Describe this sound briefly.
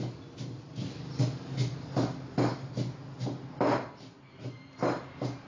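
Wooden pestle pounding in a large mortar.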